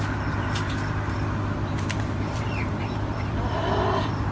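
Chicken clucking faintly, with a short louder call about four seconds in, over a steady low hum.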